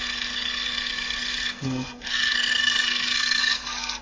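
Sony TC-K561S cassette deck's tape transport making a mechanical buzzing noise as its motor drives the cogwheel mechanism while that mechanism sits out of its proper position. The noise stops briefly about one and a half seconds in, with a short low sound in the gap, and dips again near the end before it comes back louder.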